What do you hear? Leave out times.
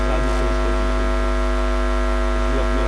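Steady electrical mains hum from a public-address sound system, loud and unchanging, with faint voice fragments now and then beneath it.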